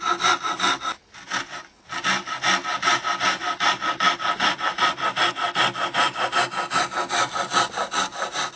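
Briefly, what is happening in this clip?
Fine-bladed hand frame saw cutting through limewood clamped in a vise, in quick back-and-forth strokes, sawing the waste corners off a carved wooden chain blank.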